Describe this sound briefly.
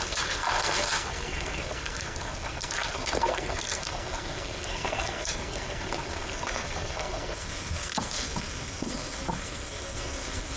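A high, steady insect trill with faint clicks of a fork against a cast-iron skillet.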